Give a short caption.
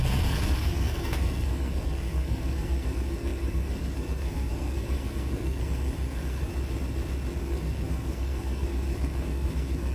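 Locomotive diesel engine idling with a steady low hum, heard from inside the cab.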